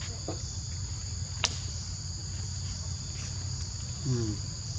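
Steady, high-pitched chorus of insects buzzing without a break, with one sharp click about one and a half seconds in and a brief low falling voice-like sound near the end.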